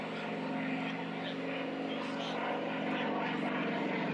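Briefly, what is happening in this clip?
Engine and propeller of a small aerobatic propeller plane, running at varying power through aerobatic manoeuvres.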